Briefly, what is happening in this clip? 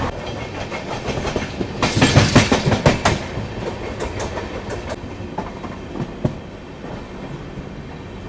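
Express passenger train running at speed, heard from the open door of a coach: a steady rumble of wheels on rails.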